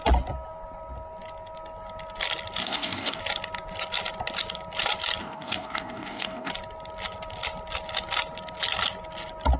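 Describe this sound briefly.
Rapid plastic clicking and clacking of a stickerless Valk 3 speedcube being turned fast through a layer-by-layer solve, in quick flurries of turns with short pauses between them.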